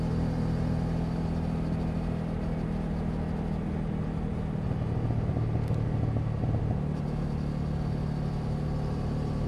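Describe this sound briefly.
Honda Transalp XL700V's V-twin engine running steadily at cruising speed on the road.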